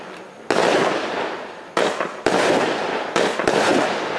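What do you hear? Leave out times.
A 350-gram consumer fireworks cake firing shot after shot: some two dozen sharp bangs at uneven intervals, each trailing off into a fading rush of noise.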